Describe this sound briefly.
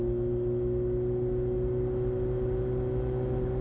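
Mercedes-AMG A 45's turbocharged four-cylinder engine pulling hard at high speed, heard from inside the cabin, its pitch climbing slowly.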